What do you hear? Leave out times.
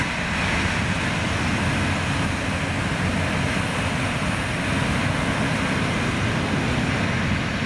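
Jet engines of a Boeing 737-800 running at taxi power as the airliner rolls past: a steady low rumble.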